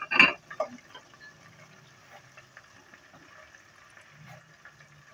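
A cooking spoon knocks against the pot a few times in the first second. After that, onions and ground spices sizzle faintly in hot oil.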